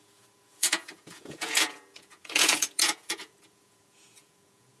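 Thin steel pieces clattering and scraping on a steel workbench as they are handled and laid down: a quick run of clicks and scrapes starting about a second in and stopping after about two and a half seconds.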